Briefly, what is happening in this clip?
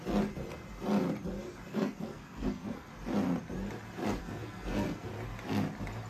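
Big-rig diesel truck engines revved over and over in a steady rhythm, loud throughout.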